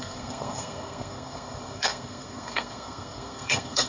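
A metal spoon clicking against a plate: four light, short clicks, the first about two seconds in and the last two close together near the end.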